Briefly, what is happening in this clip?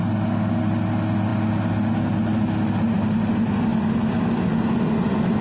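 Diesel engine of an Agrico 4+400 four-wheel-drive tractor running steadily under load while pulling a six-row ripper through the soil.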